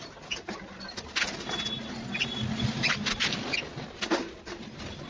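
Light, irregular clicks and taps of a metal wire bird cage's mesh as hands go over it, checking and pressing the wires.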